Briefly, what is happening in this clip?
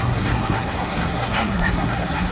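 A dog whining and panting while it strains on its leash toward another dog, over a steady low hum.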